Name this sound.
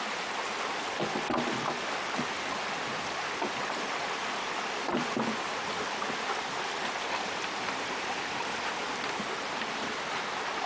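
stick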